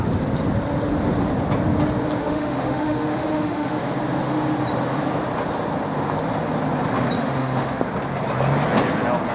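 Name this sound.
SUV engine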